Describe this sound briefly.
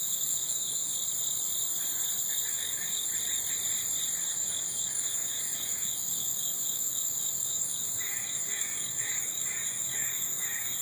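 Steady, high-pitched pulsing trill of insects.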